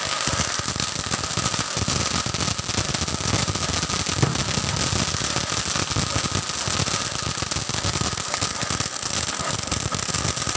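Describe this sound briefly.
Ground fountain firework spraying sparks: a steady, dense crackling hiss.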